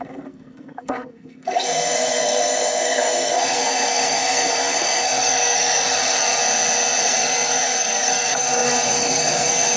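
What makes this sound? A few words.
metal lathe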